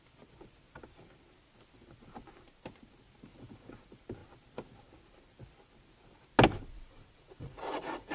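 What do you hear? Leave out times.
Plastic interior trim panel of a car's cargo area being worked loose by hand.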